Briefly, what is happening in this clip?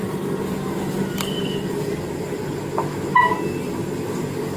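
A steady low mechanical hum from a running household machine.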